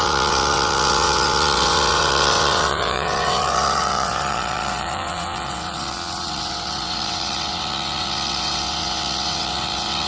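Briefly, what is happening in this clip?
Komatsu G260 two-stroke brushcutter engine driving a 90 mm propeller pump through a gearbox. A few short sharp sounds as it is pull-started.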